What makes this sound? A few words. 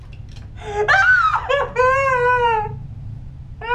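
woman crying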